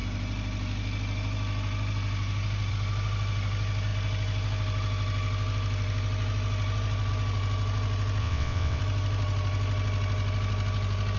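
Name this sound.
motorcycle engine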